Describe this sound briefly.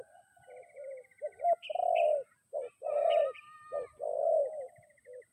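Spotted doves cooing: low coo notes repeated one after another almost without pause.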